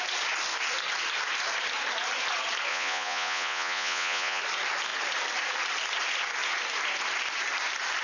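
Audience applauding, with steady, dense clapping.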